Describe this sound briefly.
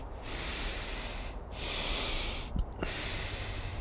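A man breathing quickly and evenly in and out through his nose.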